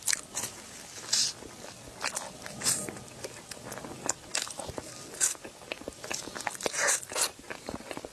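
Close-miked eating sounds from a matcha crepe cake: bites and chewing, with many short mouth clicks and smacks and a few longer noisy bursts.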